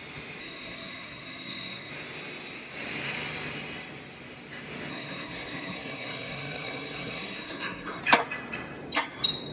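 Hydraulic guided-bend test machine running while a welded test coupon is bent. A steady hum is joined about two and a half seconds in by a high whine that holds until about seven and a half seconds in. Then come several sharp metal clanks.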